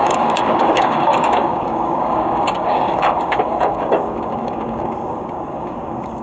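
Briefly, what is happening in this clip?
Road and tyre noise inside a moving car on a motorway.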